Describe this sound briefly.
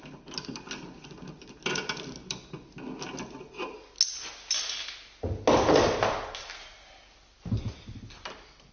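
Ratchet wrench clicking in bursts as it turns the forcing screw of a three-jaw gear puller, drawing a pressed-on crank off a paddle-wheel drive shaft.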